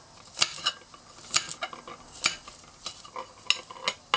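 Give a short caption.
Kitchen knife chopping scallions on a metal tray.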